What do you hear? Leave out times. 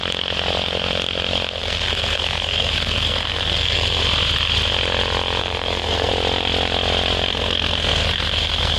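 Nine-cylinder Pratt & Whitney radial engine of a 1977 Air Tractor spray plane running steadily at idle on the ground.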